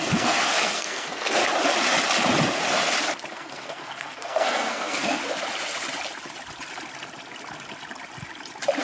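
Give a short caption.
A person wading in a shallow, muddy stream, scooping and throwing water over himself.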